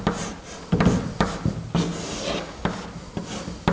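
Chalk writing on a blackboard: a faint, irregular string of short scratches and taps as letters are written.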